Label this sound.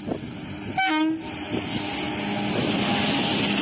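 train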